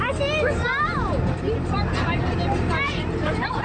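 Farm tractor engine running steadily as it tows a passenger wagon, with people talking over it.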